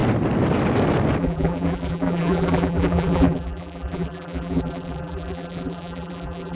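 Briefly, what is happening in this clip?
Wind buffeting the microphone over the wash of surf, coming in irregular gusts.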